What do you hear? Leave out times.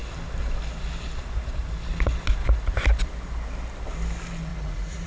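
Jet ski running on open sea: a steady low engine rumble with a faint hum, mixed with wind and water noise.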